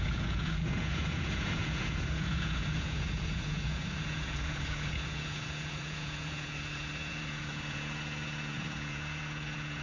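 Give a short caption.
Float-equipped motorized hang-glider trike: a loud, steady mix of engine, propeller and rushing wind in low flight.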